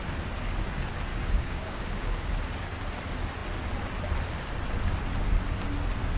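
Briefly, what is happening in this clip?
Steady heavy rain with thunder.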